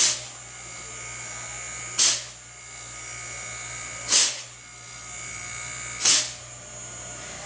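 Small rotary compressor of a Panasonic inverter air conditioner's outdoor unit, forced to run without the indoor board as done for a refrigerant pump-down, running with a steady hum. Four short, sharp hisses come about two seconds apart and are the loudest sounds.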